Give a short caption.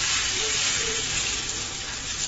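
Pesarattu (green-gram dosa) batter sizzling on a hot pan as it is spread with a ladle.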